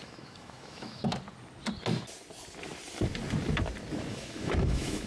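Car door handling: a few sharp clicks, then two heavy thuds, the loudest about four and a half seconds in, as a car door is opened and shut.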